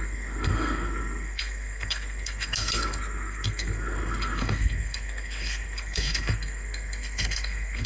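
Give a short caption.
Light, irregular clicks and taps of small parts and tools being handled on a cassette deck's transport mechanism.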